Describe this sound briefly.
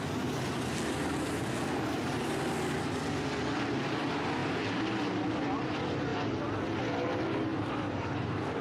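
A field of dirt-track Modified race cars running their V8 engines hard around the oval, the engine notes rising and falling as the cars throttle through the turns and pass by.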